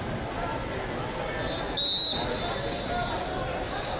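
Referee's whistle blown once, a short shrill blast of about half a second near the middle, signalling the start of the wrestling period. It sounds over the steady chatter of a crowded gym hall.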